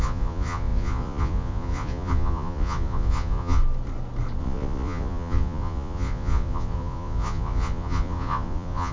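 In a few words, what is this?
stylus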